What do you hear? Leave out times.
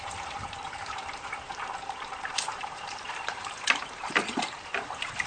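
Water trickling from the bottom of an AquaPail gravity-fed filter bucket into a clear plastic container below.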